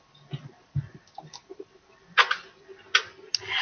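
A pause with faint room tone and a few scattered small clicks, then two short, louder sharp noises and a brief hiss just before speech resumes.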